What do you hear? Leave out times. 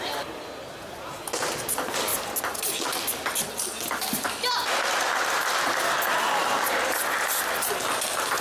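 Table tennis rallies: a celluloid ball clicking back and forth off the bats and table, with audience applause and cheering between points and a few short shouts.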